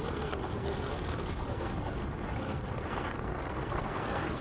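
Hero Xpulse 200's single-cylinder engine running while riding over a rough dirt track, largely buried under heavy wind noise on the microphone.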